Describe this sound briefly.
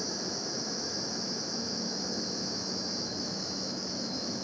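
Indian Railways LHB passenger coaches rolling past on the track: a steady rushing rumble of wheels on rail with a high hiss over it and no distinct rhythmic beats.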